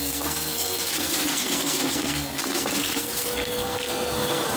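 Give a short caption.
Bissell upright vacuum cleaner: a single click.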